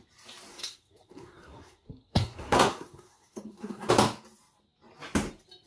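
Rain-damp cardboard shipping box being torn open by hand: a series of short ripping and scraping bursts as packing tape and cardboard flaps are pulled apart, the loudest three in the second half.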